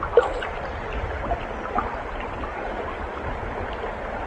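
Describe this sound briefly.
River water running and gurgling close to the microphone.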